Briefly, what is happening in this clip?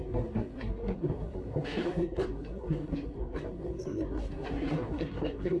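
Nankai 8300 series electric train running, heard from inside the cab at the coupling with a 12000 series set: a steady running drone and rumble, with wheels clicking over rail joints.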